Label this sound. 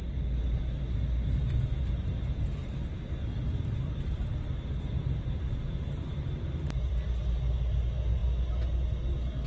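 vehicle road noise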